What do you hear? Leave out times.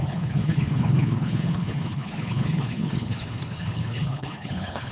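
Outdoor riverside ambience: a steady low rumble under a constant high-pitched insect drone, with a few brief bird chirps scattered through.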